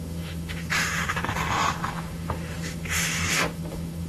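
Pages of a book being turned: faint paper rustling about a second in and again around three seconds in.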